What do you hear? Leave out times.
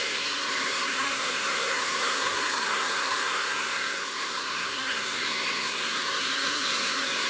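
Hair dryer running steadily, a rush of air over a low motor hum, blowing wet acrylic paint across a canvas.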